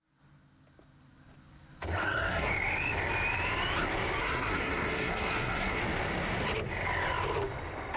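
Cen Racing Ford Puma RC rally car's electric motor and drivetrain, heard from a camera mounted on the car. It is quiet at first, then about two seconds in the car accelerates hard: a whine rises in pitch over loud tyre and road rumble from rough pavement. The whine falls as the car slows near the end.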